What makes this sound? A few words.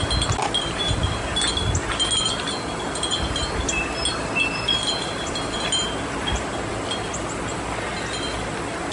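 wind chime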